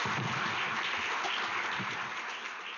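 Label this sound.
applause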